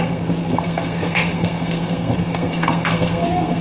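Plastic sachet of tomato paste being squeezed out over diced eggplant in a stainless steel pan: a few faint clicks and crinkles over a steady low hum.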